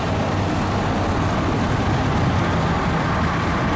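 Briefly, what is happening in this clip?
Heavy diesel engine of earthmoving machinery running steadily, a deep engine hum under a broad mechanical din.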